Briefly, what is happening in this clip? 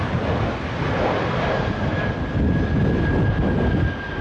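Airbus A320 jet engines on final approach.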